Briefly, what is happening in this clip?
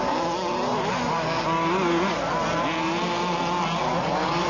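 Several large-scale RC off-road cars' small two-stroke engines revving up and down together as they race, their pitches rising and falling and overlapping throughout.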